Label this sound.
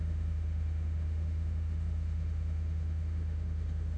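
car engine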